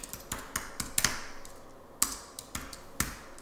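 Typing on a computer keyboard: an irregular run of key clicks and taps as a short phrase is typed.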